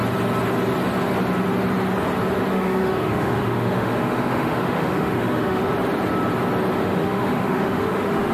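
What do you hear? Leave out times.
Ship's engine-room machinery running: a loud, steady drone with a low hum and a higher steady tone over an even hiss.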